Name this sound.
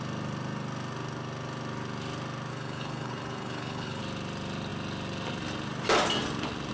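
pile driver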